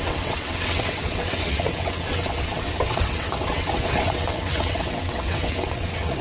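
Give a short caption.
Ground beef sizzling and hissing in a stainless steel pot as tomato sauce hits the hot meat and a wooden spoon stirs it, with light scrapes of the spoon against the pot.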